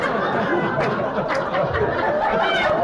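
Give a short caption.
A room full of people laughing together: an audience's laughter with many voices at once, rising and falling.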